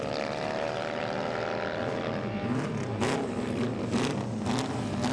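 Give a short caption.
Racing motorcycle engines running hard.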